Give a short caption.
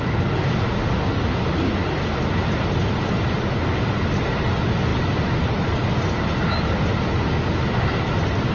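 JR West 223 series electric train running at about 120–130 km/h, heard from the driver's cab: a steady rumble of wheels on rail with a faint, steady high whine over it.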